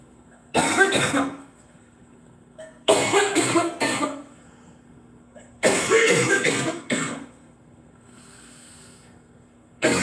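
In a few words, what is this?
cough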